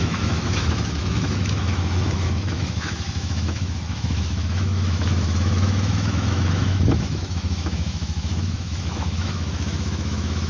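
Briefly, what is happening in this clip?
Auto rickshaw's small engine running steadily as it drives along a rough dirt lane, with scattered knocks and rattles.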